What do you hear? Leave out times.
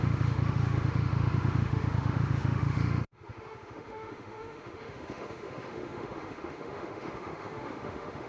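A vehicle engine running steadily while travelling along a road.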